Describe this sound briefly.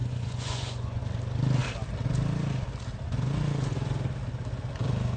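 TVS Apache motorcycle's single-cylinder engine running and revving up and down as it is ridden, with a few sharp knocks and clatters from the bike.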